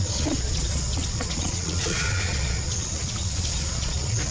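A steady high-pitched insect drone, with a low hum beneath it and a few faint short clicks; a brief hiss about two seconds in.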